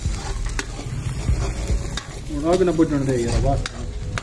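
Steel ladle stirring and scraping through onions with ginger and garlic frying in a steel karahi over a wood fire: a steady sizzle with sharp clicks of the ladle against the pan. A short voice is heard about halfway through.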